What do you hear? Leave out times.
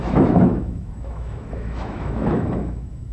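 Bare feet thudding and stamping on a floor mat during a karate kata.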